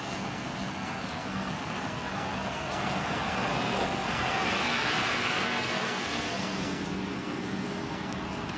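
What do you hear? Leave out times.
Diesel buses running at a bus interchange, their engines humming steadily.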